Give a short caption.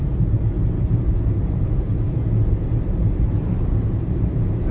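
Car cabin noise while driving on a town street.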